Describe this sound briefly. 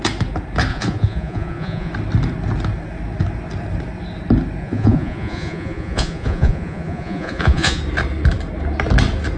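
Kinetic sand being pressed into a glass with a wooden tamper and crumbled onto a stainless steel tray: scattered small clicks and taps of glass and wood on the metal.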